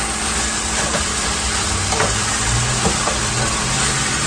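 Chicken and vegetables sizzling in a hot sauté pan in soy and oyster sauce while being stirred with a wooden spatula, with a few light knocks of the spatula against the pan.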